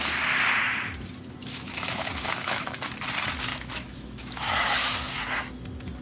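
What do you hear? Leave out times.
Aluminium foil crinkling and crackling in irregular spells as hands fold and crimp it around halved bell peppers to wrap them.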